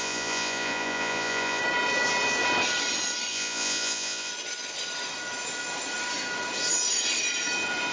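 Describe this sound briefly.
BNSF freight train of autoracks and boxcars rolling past, its steel wheels squealing and clattering on the rails, with the grade-crossing signal bell ringing steadily.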